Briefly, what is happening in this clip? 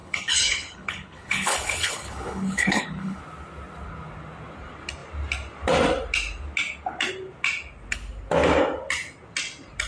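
Steel chain of a manual chain hoist clinking and rattling as it is hauled.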